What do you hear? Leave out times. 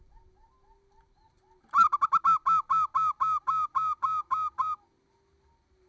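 Zebra dove (perkutut) calling.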